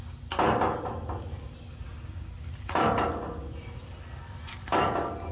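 A plastic spreader dragged through body filler across a steel dash panel: three scraping strokes about two seconds apart, each starting sharply and trailing off.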